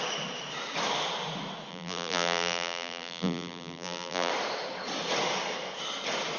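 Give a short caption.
Hardball doubles squash rally.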